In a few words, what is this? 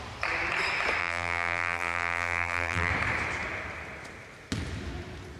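basketball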